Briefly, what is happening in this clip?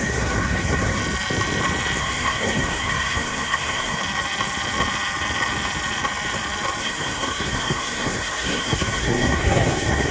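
Wind rushing over the microphone, with a steady rubbing whine from the chain drive of a 72-volt electric bike under throttle.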